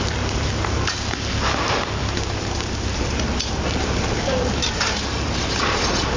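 Egg omelets sizzling on a steel flat-top griddle while a metal spatula scrapes along the plate and knocks against it as it lifts them, giving scattered sharp clicks over the steady sizzle. A steady low hum runs underneath.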